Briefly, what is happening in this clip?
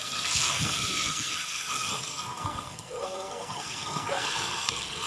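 Oil sizzling and spitting in a small pan over a wood fire as coconut worms fry, stirred with a stick.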